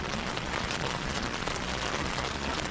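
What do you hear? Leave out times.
Steady rain on a city street, an even hiss of drops.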